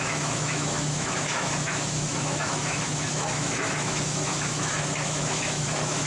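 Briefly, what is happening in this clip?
Front-loading clothes dryer running: a steady hum as the drum tumbles the load, with scattered light clicks.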